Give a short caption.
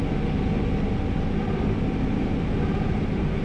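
Steady drone of a New Holland CR5.85 combine harvester heard inside its cab while harvesting, with engine and threshing machinery running under load. A few constant whining tones sit over the low rumble.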